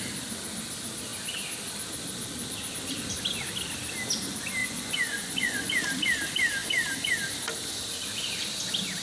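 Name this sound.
bird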